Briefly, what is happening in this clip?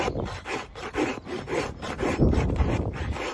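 A farrier's rasp drawn back and forth in rapid strokes across a horse's hoof, filing down the horn of the sole and wall to level the foot during a trim.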